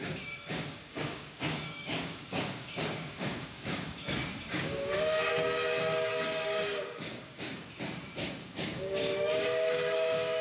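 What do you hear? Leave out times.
Steam locomotive RBMN 425, a 4-6-2 Pacific, working hard under load, its exhaust chuffing in a steady rhythm and growing louder as it nears.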